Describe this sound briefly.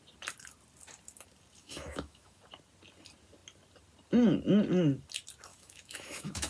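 Close-miked chewing of a pizza slice: soft wet mouth clicks and crunches from chewing crust and toppings.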